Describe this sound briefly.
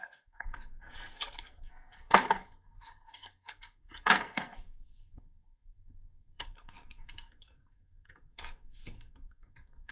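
Trading cards and clear plastic card cases handled on a tabletop: scattered clicks, taps and plastic knocks.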